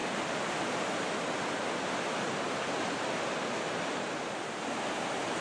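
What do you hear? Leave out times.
Steady, loud rush of whitewater from fast-flowing river rapids tumbling over a small waterfall.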